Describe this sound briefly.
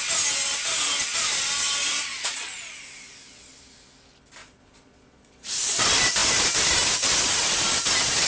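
Hand-held grinder working steel tubing in several long runs with short pauses.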